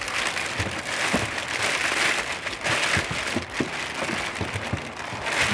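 Clear plastic bag crinkling and rustling as it is pulled off a boxed wall charger, with a few light knocks.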